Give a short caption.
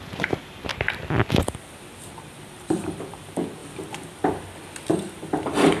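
Wooden spatula stirring thick, wet barnyard millet pongal in a pressure cooker pot: irregular soft squelching and scraping strokes.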